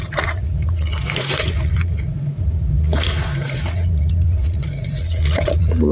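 Crunching, squelching steps over wet pebbles and rocks on a shoreline, over a steady low rumble. A sharp click comes near the end, followed by a brief falling vocal sound.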